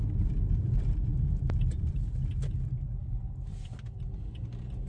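Car driving, heard from inside the cabin: a steady low road and engine rumble, with one sharp click about one and a half seconds in.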